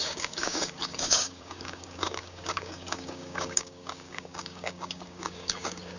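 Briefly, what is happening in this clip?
Close-miked mukbang eating sounds: chewing and biting into braised warty sea squirts (mideodeok) and noodles in spicy sauce, many small wet clicks and smacks.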